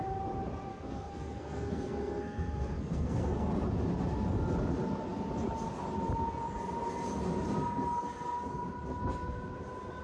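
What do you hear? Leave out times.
Mumbai suburban electric local train (EMU) gathering speed: its traction motor whine climbs slowly in pitch over the rumble of the wheels on the rails.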